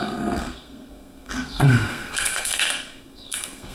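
Typing on a computer keyboard: a quick run of keystrokes about halfway through and a couple more just before the end.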